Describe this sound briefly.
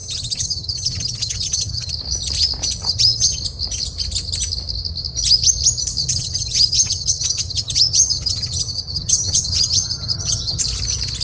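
Sunbirds chirping: a rapid, continuous run of short, high chirps and twitters, over a steady high-pitched hum.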